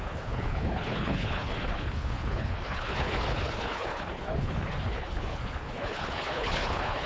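Small waves breaking and washing up over sand at the water's edge, with wind rumbling on the microphone. The wash swells twice, about three and six and a half seconds in.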